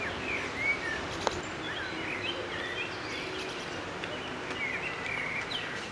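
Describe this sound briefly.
Woodland ambience: many short bird chirps and calls scattered over a steady outdoor hiss.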